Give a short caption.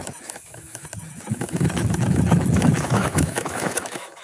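Hardtail mountain bike clattering down a rocky trail: a dense run of knocks and rattles from the tyres striking rocks and the frame and drivetrain shaking.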